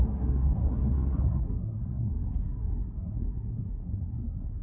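Car cabin noise while driving: a steady low engine and tyre rumble from a Kia, which drops abruptly about one and a half seconds in to a quieter, lower rumble as the car goes from road speed to slow traffic.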